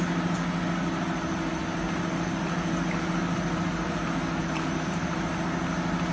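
Steady machine hum with an even hiss behind it, unchanging throughout, from a running appliance motor such as a kitchen fan.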